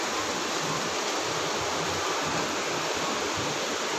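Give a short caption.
Very heavy rain pouring down: a steady, even rushing hiss with no breaks.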